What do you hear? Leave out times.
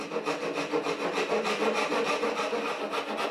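Backsaw (tenon saw) cutting an oak tenon by hand.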